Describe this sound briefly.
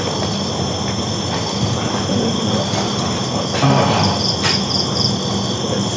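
Crickets and other night insects trilling steadily, with short runs of pulsed chirping. A few sharp clicks.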